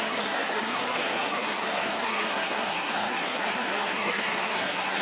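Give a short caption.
Daewoo 1000-series metro train running into an underground station: a steady loud rumble and hiss of the train.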